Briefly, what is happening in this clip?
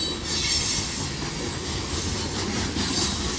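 Freight cars of a CSX train rolling past close by: a steady low rumble of steel wheels on the rails, with high-pitched wheel squeal that comes and goes and repeated clicks as the wheels pass over the track.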